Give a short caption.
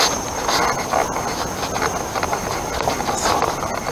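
Footsteps crunching on a leaf-strewn woodland path, with a steady high-pitched insect trill behind them.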